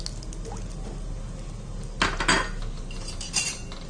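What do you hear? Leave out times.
Wooden spatula stirring coconut milk in a pan.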